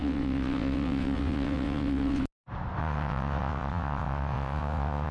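Honda outboard engine running steadily at cruise, with water and wind noise from the moving boat. The sound cuts off abruptly a little under two and a half seconds in and is replaced by a different steady low rumble and hiss.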